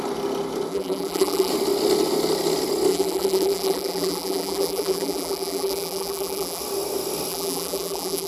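Bench drill running with a steady motor hum while a 6 mm bit bores a hole through a small strip of walnut. The cutting is louder from about one to three and a half seconds in.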